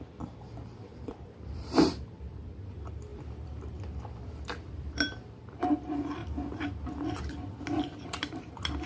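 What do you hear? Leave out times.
Metal spoon clinking and scraping against a small cut-glass dessert bowl in a series of sharp clinks, with eating sounds in between.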